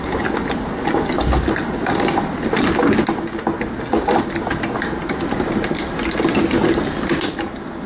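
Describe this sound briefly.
Irregular clicks, snaps and light knocks of a Transformers Masterpiece Optimus Prime toy figure's jointed parts being turned, folded and pushed into place by hand.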